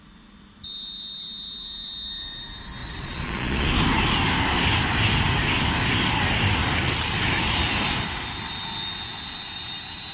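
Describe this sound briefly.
Electric trains at a main-line station.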